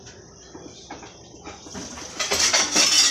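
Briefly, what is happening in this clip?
Dishes and utensils clinking and clattering.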